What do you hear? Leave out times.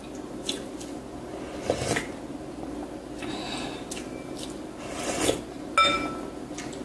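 Chopsticks and a soup spoon clinking and scraping against a glass bowl of noodle soup in scattered single clicks.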